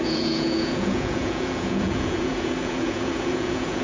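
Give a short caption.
Milling cutter in a CNC lathe's live-tool holder cutting a hardened 60 HRC steel pin, over the machine's steady hum. A high-pitched squeal comes and goes with the cutter's passes.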